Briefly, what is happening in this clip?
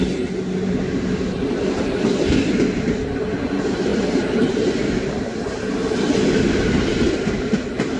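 A long passenger train of Intercity coaches passing at speed close by. There is a continuous loud rumble of wheels on rail with rapid clickety-clack over the joints.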